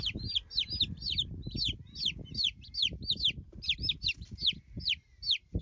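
Baby meat chicks peeping continuously: a rapid string of high, short cheeps, each falling in pitch, about four or five a second. A low rumbling noise runs underneath.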